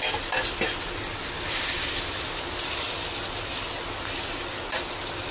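Egg and oats batter sizzling as it hits hot coconut oil in a non-stick frying pan, settling into a steady hiss. A metal spoon clinks several times against the steel bowl and pan as the batter is scraped in and spread, then once more about four and a half seconds in.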